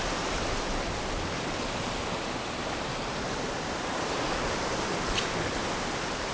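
Steady rush of ocean surf washing against a rocky shoreline, an even noise with no break.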